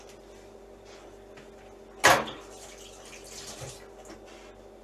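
A single sharp knock about two seconds in, then a kitchen tap running briefly into the sink.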